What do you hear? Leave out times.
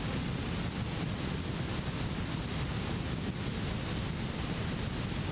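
Steady, loud rush of airflow buffeting a camera microphone mounted on the wing of a glider in flight.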